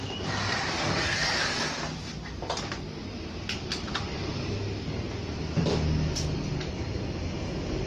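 Light handling clicks and one sharper knock about six seconds in, over a steady low hum and room noise.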